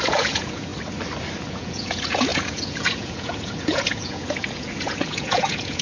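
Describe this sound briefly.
A hooked crucian carp splashing at the water's surface as it is played in on a float rod, in a string of short splashes.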